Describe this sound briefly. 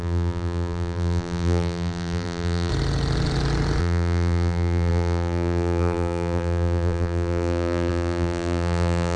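Honda CX650 cafe racer's V-twin engine through Peashooter mufflers, heard on board while riding, its pitch rising and falling repeatedly as it accelerates and shifts through the gears.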